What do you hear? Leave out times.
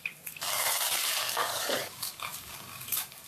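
Curry leaves and dried red chillies crackling and spitting in hot coconut oil in a small steel tempering pan.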